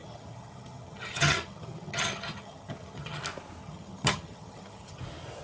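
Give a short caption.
K'nex plastic pieces being handled on a wooden table, against near silence.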